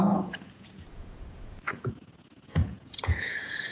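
A computer mouse clicking a few times at irregular intervals.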